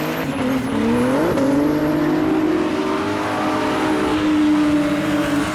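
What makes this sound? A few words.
drift car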